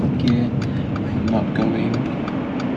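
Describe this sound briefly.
Engine and road noise inside the cabin of a manual car being driven through a roundabout.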